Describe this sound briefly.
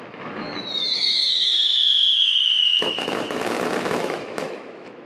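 Fireworks display: a quick run of sharp cracks.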